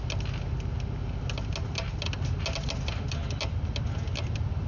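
Inside a city bus on the move: a steady low engine and road rumble with irregular sharp clicks and rattles.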